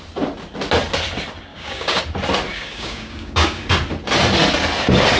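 Large cardboard box being handled and pulled apart: cardboard rustling and scraping, with several knocks and bumps, the loudest about a second before the end.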